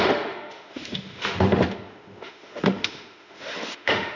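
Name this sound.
power tool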